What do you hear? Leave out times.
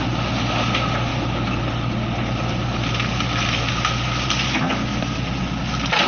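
Hitachi hydraulic excavator's diesel engine running steadily.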